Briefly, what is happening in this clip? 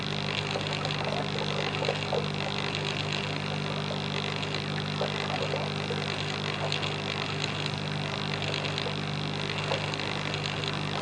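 Steady hum of aquarium equipment (pump), with several steady low tones and faint crackling of water and air bubbles.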